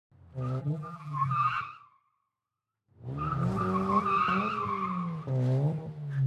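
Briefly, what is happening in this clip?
Car engine revving with tyres squealing, in three bursts cut apart by dead silence.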